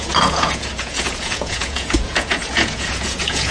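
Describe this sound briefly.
Metal wire whisk beating a thin wheat-milk and egg batter in a plastic bowl: quick, irregular clicks and scrapes of the wires against the bowl.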